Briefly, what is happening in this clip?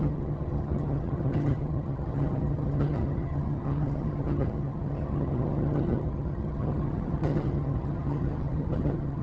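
Electric commuter train running steadily, heard from inside the front car: a continuous low rumble of wheels and running gear, with scattered wheel clicks over the rails, as it crosses a steel truss bridge and runs on onto plain track.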